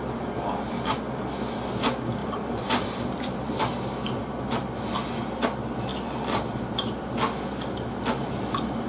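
Close-up chewing of crisp pickled vegetables: small sharp crunches and clicks at an irregular pace, about one a second.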